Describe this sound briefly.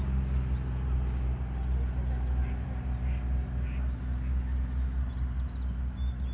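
Ducks quacking now and then over a steady low hum.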